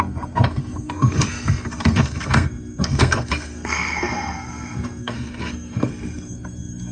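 Key working the lock of a metal electrical control box: a run of small metallic clicks and knocks, then a short scraping rustle about four seconds in, with a few faint ticks after.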